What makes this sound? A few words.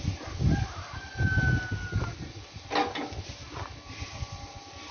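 rooster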